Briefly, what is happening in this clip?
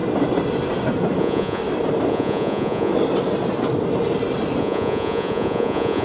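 A Norfolk Southern freight train of open-top coal hopper cars rolling past, a steady rumble with the clickety-clack of wheels over rail joints. Faint high-pitched ringing from the wheels wavers over the top.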